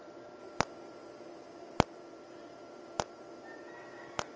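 Tenya TIG250PC TIG welder in cold TIG mode firing short automatic 210-amp arc pulses: a sharp crack about every 1.2 seconds, four times, over a steady faint hum. The trigger is held once and the machine pulses by itself at a slow rate.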